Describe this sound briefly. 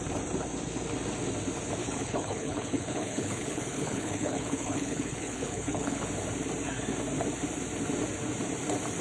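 Water at a rolling boil in an aluminium pot on a gas stove, bubbling steadily with many small pops over a constant hiss.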